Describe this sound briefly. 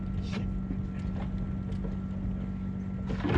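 Boat's outboard motor idling with a steady low hum.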